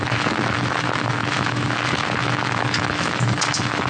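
Vinyl record crackle from a static sample: a dense run of irregular clicks and pops, all over the place in pitch, over a faint hiss and a steady low hum.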